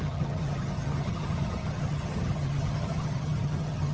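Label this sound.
combine harvester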